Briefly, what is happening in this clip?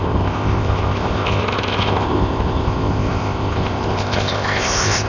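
Steady wind rushing over the microphone on an open boat deck at sea, with a few faint rustles of hands threading a live shrimp onto a hook.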